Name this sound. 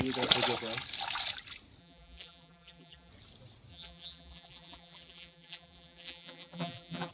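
fish splashing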